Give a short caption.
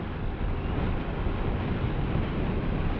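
Motorcycle riding at road speed: steady wind rush on the microphone over the engine and tyre noise.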